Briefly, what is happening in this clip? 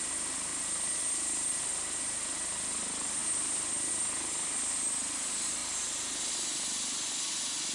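Airbus H145 (EC145 T2) rescue helicopter running, rotor turning and twin turbines whining, as it hovers low and settles onto a trailer landing platform.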